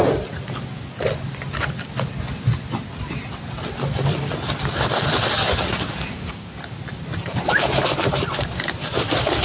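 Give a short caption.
Grey francolins dust-bathing in dry soil.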